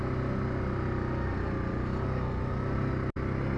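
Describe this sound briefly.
Yamaha Grizzly ATV's single-cylinder four-stroke engine running steadily while riding along a dirt trail.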